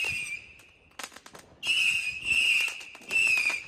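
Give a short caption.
Weco Pfeiffer whistling fireworks going off, short shrill whistles on one high, slightly wavering pitch coming in runs over scattered crackling pops.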